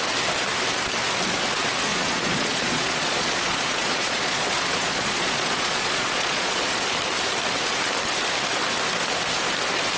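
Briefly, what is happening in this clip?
Steady rain falling, a dense even hiss that holds unchanged throughout.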